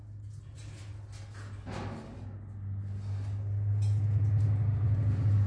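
A low steady hum that grows louder from about three seconds in, with a brief knock about two seconds in.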